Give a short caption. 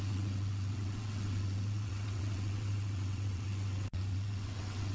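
Ford 460 big-block V8 in a jet boat, converted to Holley Sniper EFI, running steadily under way: an even, deep engine drone over a hiss of rushing water.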